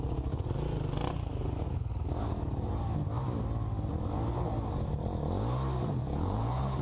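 Dirt bike engines revving, the pitch rising and falling over and over from about halfway through, above a steady low engine drone.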